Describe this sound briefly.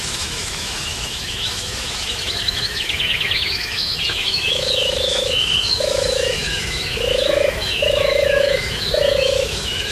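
Outdoor nature ambience with faint high chirping throughout.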